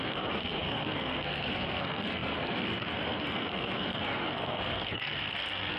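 Corn-filling machine running: a loud, steady mechanical noise.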